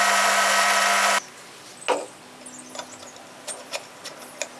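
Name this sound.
drill press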